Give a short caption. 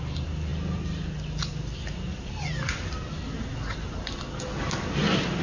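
Pliers and a roll of black electrical tape being handled as the tape is wrapped around the plier jaws: scattered light clicks and taps.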